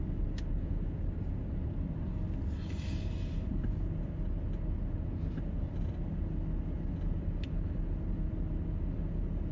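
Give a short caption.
Car driving on a road: a steady low rumble of tyres and engine.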